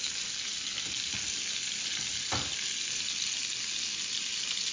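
Swordfish pieces sizzling steadily in hot oil in a frying pan, with one faint tap about two and a half seconds in.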